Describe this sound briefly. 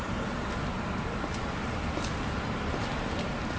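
Steady low rumble of distant city traffic.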